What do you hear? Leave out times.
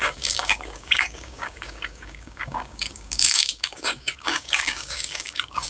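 Close-miked eating by hand: rice and mutton curry being mixed with the fingers and chewed.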